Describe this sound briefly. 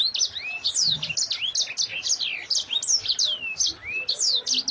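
Sanger (grey singing finch) singing long, fast rolling phrases of high, tightly packed chirps, with short pauses between the phrases.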